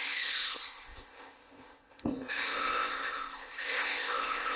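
Electric mixer beating salted egg whites into foam. It runs, dies away between about one and two seconds in, then starts again abruptly and runs on with a steady whine.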